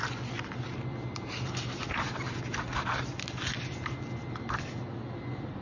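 Glossy booklet pages being handled and turned, a run of crisp crinkles and papery crackles lasting about five seconds, over a steady low hum.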